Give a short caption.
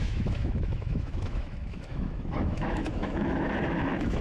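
Mountain bike riding over granite slab and rough dirt trail: wind rumbling on the camera's microphone, knobby tyres rolling, and the bike rattling and clattering over bumps and rocks in quick irregular knocks.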